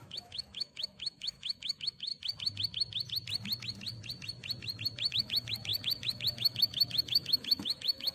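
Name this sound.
prinia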